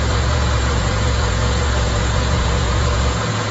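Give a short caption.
Toyota RAV4 idling: a low, steady rumble.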